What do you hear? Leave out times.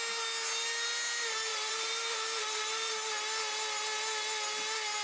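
Dremel rotary tool spinning a small wire brush at very high speed, scouring rust off a steel radio bracket.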